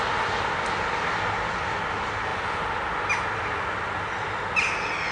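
Steady hum of city traffic, with two short gull calls about three and four and a half seconds in, the second louder and falling slightly in pitch.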